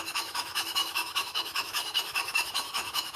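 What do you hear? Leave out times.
Hand file with a rounded profile rasping in quick short strokes around the cut end of an aluminum pipe, deburring and chamfering the edge, with a faint metallic ring under the strokes.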